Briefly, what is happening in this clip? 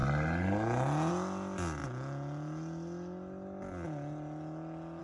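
Mercedes-Benz C300 (W205) 2.0-litre turbocharged four-cylinder engine blipped repeatedly through an aftermarket RES exhaust, a deep note.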